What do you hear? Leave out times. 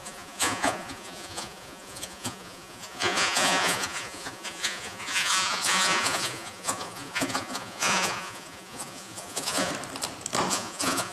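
Plastic clicks, taps and snaps as an HP Pavilion laptop's keyboard and palmrest are pressed back into place, the keys rattling under the fingers. Irregular.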